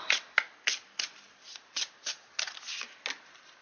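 Oracle card deck being shuffled by hand: a quick run of sharp card flicks and slaps, about four or five a second, which stops a little after three seconds in.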